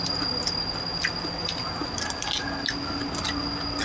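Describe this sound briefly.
Two people chewing grilled chicken and rice eaten by hand, with soft wet mouth sounds and many small clicks and smacks.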